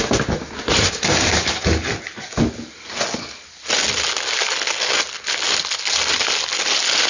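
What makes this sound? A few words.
plastic packaging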